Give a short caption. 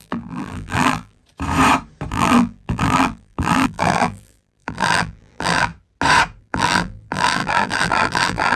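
A hand file stroking a wooden hammer handle held in a vise.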